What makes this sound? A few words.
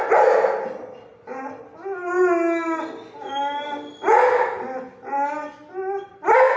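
dog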